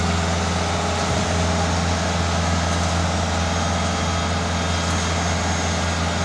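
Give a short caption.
Bobcat S450 skid steer loader's diesel engine running steadily as the machine scoops soil and lifts its bucket to load a dump truck.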